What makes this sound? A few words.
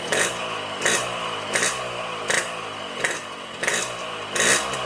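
motorcycle engine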